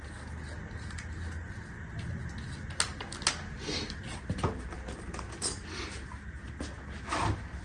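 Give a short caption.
A few light clicks and knocks from a cordless drill and wood being handled over a low background hum.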